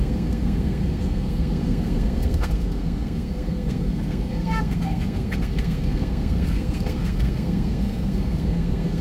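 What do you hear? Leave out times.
Steady low rumble inside an Airbus A320neo's cabin on the ground before takeoff, the engines and air conditioning running evenly with no spool-up, with faint scattered clicks.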